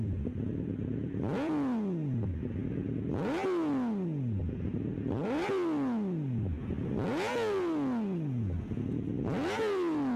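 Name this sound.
motorcycle exhaust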